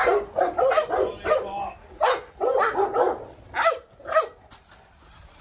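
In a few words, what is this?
dog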